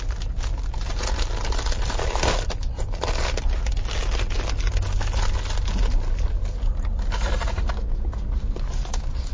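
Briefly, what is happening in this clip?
Wrapping on an apple pie crinkling and tearing as it is opened by hand, in irregular rustles.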